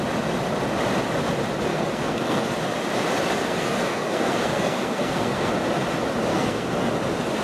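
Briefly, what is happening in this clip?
Wind blowing over the microphone outdoors, a steady rushing noise with no let-up.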